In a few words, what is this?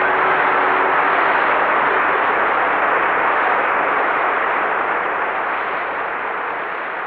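applause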